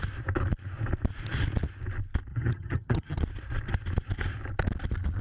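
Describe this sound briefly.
Wind rumbling over a ski-mounted action camera's microphone and skis scraping and chattering over snow at speed, with many sharp crackles.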